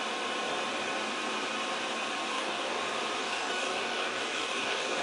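Hyupshin Drillmaster gantry drilling machine running: a loud, steady whirring hiss with a faint steady whine over it.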